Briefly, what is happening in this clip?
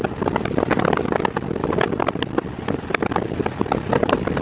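Steady road and wind noise of a vehicle driving on a highway at speed.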